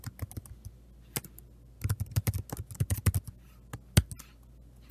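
Typing on a computer keyboard: irregular runs of quick key clicks with brief pauses between them.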